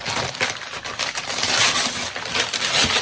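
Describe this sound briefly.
Packaging crinkling and rustling as a package is handled and opened, with many short crackles and taps.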